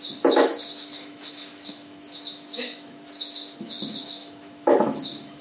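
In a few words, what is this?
chirping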